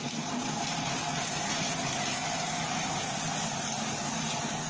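Multifunction kitchen robot's blender jug running at high speed, blending forest fruits and honey into ice cream: a loud, steady motor whir with a dense churning noise over it.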